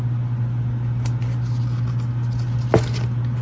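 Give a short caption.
Handling noise from a rubber slide sandal being turned over in the hand above a tissue-paper-lined box.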